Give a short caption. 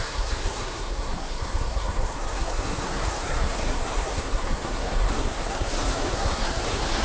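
Ocean surf washing onto the beach, a steady rushing noise, with wind buffeting the microphone.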